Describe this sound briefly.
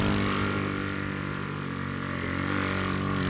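The GY6-powered Yerf Dog Spiderbox off-road go kart's small single-cylinder scooter engine running at a fairly steady speed as the kart drives along.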